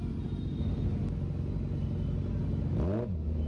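Superbike engines running at walking pace in traffic. About three seconds in, one engine gives a quick throttle blip, its pitch rising and falling, then it settles back to a steady low idle.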